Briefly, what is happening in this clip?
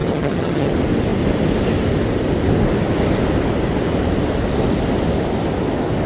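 Ocean surf washing over shoreline rocks, a continuous foamy rush that swells and eases as each wave comes in, with a few brief hissing splashes.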